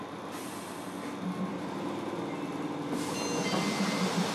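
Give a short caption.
Fukuoka City Subway 1000N series car interior: the train's running noise, wheels on rail and traction equipment, growing steadily louder.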